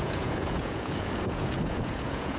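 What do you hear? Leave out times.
Wind rushing on the microphone of a moving bicycle, with riding noise and a few light clicks and rattles.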